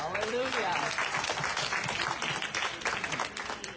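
A congregation applauding, with close, rapid clapping that swells about a second in and dies away near the end. A voice calls out over the clapping in the first second.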